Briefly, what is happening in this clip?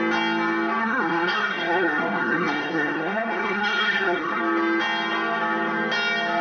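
Church bells pealing from the bell tower: several bells struck over and over in a steady, even succession, their tones ringing on and overlapping into a continuous loud peal.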